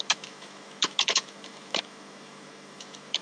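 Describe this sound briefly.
Computer keyboard keys clicking as text is typed, in short irregular runs of keystrokes with brief pauses between them.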